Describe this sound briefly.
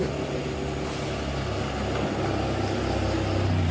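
Small motor scooter engine running as the scooter rides up close.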